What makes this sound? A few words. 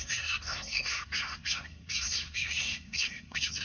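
monkey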